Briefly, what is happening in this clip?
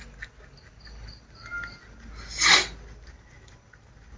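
Rabbits chewing fresh grass and leaves: faint, crisp crunching clicks.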